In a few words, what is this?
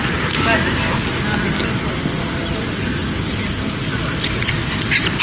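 dog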